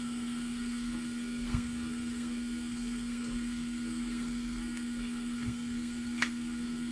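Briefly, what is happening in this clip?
Steady hum of a small electric blower on the repair bench.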